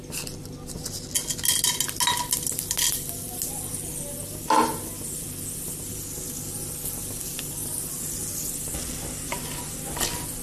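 Whole peppercorns, cinnamon sticks and cloves tipped into hot oil in a wok, frying with a faint crackling sizzle, with scattered clicks of spices and a wooden spatula against the pan. There is one louder ringing knock about four and a half seconds in.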